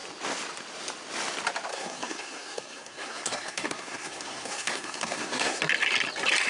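Footsteps crunching through dry leaf litter and brushing through undergrowth, with a few sharp twig snaps midway. The rustling gets louder and denser near the end.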